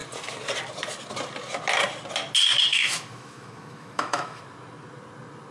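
Kitchen things knocked and clinked on a counter as a milk carton is opened and a ceramic coffee mug is moved: a couple of sharp knocks about two seconds in, then a louder clatter with a brief ringing clink, and two quick knocks a little after four seconds.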